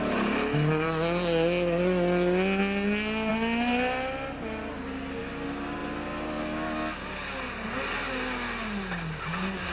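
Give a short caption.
Citroën C2 Super 1600's naturally aspirated 1.6-litre four-cylinder engine at full throttle on a hillclimb, revs rising sharply through each gear and dropping at every shift and when braking for the bends. Tyres squeal briefly as the car slides through a tight hairpin.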